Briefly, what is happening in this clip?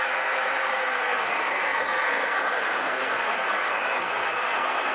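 Radio-controlled scale dump truck tipping its bed, its motors running with a steady mechanical whine and hum while the load of rocks slides out.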